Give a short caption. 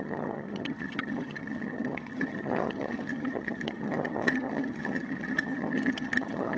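Bicycle rolling over a cracked concrete-slab path, with irregular clicks and rattles as the wheels cross the slab joints and cracks, wind on the microphone and a steady hum underneath.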